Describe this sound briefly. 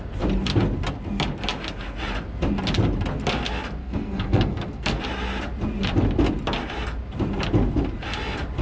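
Rollback tow truck running with its bed hydraulics and winch working, a steady low engine hum under many irregular metallic clanks and knocks as the wrecked car shifts on the bed.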